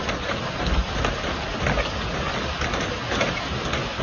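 Hail and rain coming down hard: a steady hiss full of sharp, irregular clicks as hailstones strike, with a low rumble underneath.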